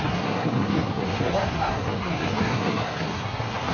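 Steady seaside ambience: a constant rush of wind on the microphone over small waves breaking on the shore, with a few faint distant voices.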